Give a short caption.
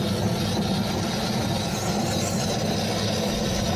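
Handheld gas torch firing its flame onto charcoal in a kettle grill to light it: a loud, steady rushing hiss.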